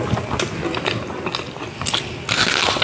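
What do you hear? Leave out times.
A person eating close to the microphone: biting, chewing and crunching fried food, with many short crisp clicks and wet mouth sounds.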